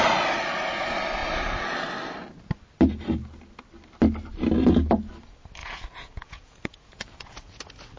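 Handheld gas blowtorch hissing steadily as its flame is played over the inside of a wooden beehive against insect pests, cutting off about two seconds in. It is followed by a few dull knocks and handling bumps, with small clicks near the end.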